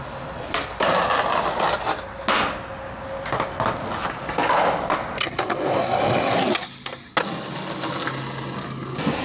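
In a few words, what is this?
skateboard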